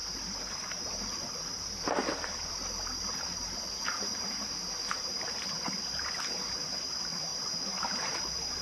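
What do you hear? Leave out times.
Shallow rocky stream trickling, under a steady high-pitched insect drone. A few sharp knocks on stone sound over it.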